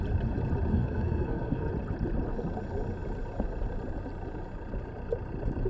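Steady low underwater rumble recorded by a camera underwater, with a faint hum of several steady tones above it and no distinct events.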